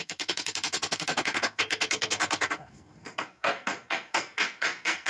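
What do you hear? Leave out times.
Claw hammer driving nails into a pine table frame.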